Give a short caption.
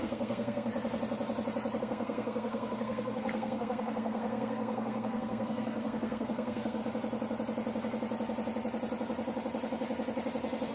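Compressed-air spray gun hissing steadily over the even hum of its compressor, spraying finish onto a wooden table. Before it, a louder rough whirring swells and fades several times.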